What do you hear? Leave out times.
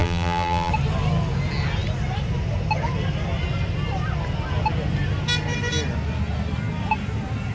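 Decorated parade cars driving slowly past with a steady low engine rumble, and car horns tooting briefly several times. Spectators' voices can be heard around them.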